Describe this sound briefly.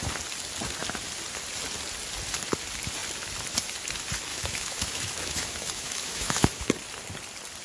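Steady rain falling in woodland, with many small ticks of drops throughout.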